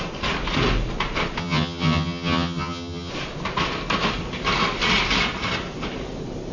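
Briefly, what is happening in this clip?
Black sheet-steel stovepipe section turned on end against a wooden marking block on an OSB floor while a line is scribed around it: irregular scraping, rubbing and light metallic clicks of the pipe on the board.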